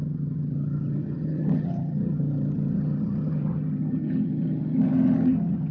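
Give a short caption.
Yamaha XSR155's single-cylinder engine running through a homemade aftermarket exhaust while riding.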